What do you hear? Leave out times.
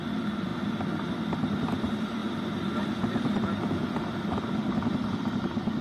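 TVS Ntorq 125 scooter's single-cylinder engine running steadily at cruising speed, around 60–69 km/h, mixed with the rush of wind over the handlebar-mounted microphone.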